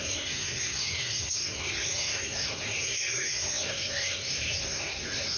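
Many caged songbirds chirping and whistling at once, short overlapping calls with no single bird standing out.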